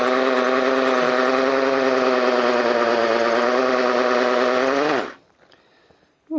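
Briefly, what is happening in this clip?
Chicago Electric 18-volt cordless 1/2-inch hammer drill running continuously for nearly half a minute, driving a masonry bit under heavy pressure.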